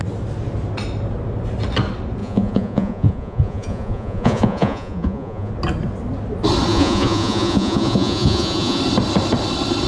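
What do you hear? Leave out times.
Cups and dishes clinking.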